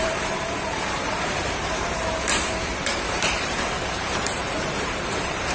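Four sharp clicks of a plastic spoon knocking against a plastic takeaway container while scooping rice, the first the loudest, over a steady background hiss.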